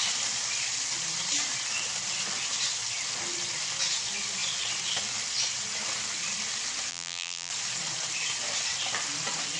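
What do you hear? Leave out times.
Shellfish stir-frying in a pan on a gas stove, a steady sizzle with the scrape and clink of a utensil as it is stirred.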